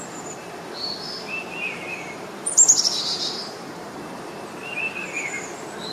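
Wild birds calling: one loud, rapid run of high notes falling in pitch about three seconds in, with softer whistled phrases before and after it.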